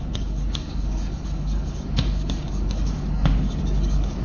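Chalk writing on a blackboard: irregular scratching strokes and light taps of the chalk against the board.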